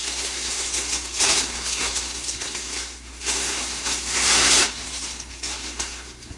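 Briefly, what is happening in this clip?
Hacksaw cutting through a broom's wooden handle.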